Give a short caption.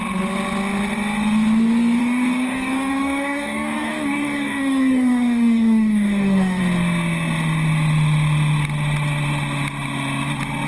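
Honda sport bike's engine under way on a track, its revs climbing and falling several times as the bike accelerates and slows.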